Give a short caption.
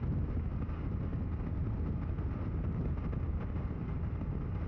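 An open-sided vehicle's engine running steadily at road speed, under a heavy rush of wind buffeting the microphone.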